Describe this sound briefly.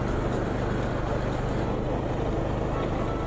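Steady road noise from a vehicle travelling at highway speed: engine hum with tyre and wind noise.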